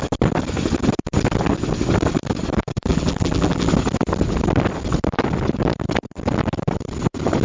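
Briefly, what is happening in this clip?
CH-47 Chinook tandem-rotor helicopter hovering low, its rotors chopping steadily with a thin high whine from its twin turboshaft engines above the rotor noise.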